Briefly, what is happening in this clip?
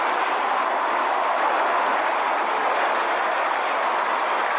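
Hurricane-force wind and heavy rain making a steady, unbroken rushing noise.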